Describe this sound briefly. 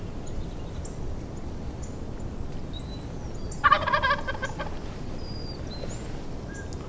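Wild turkey toms gobbling.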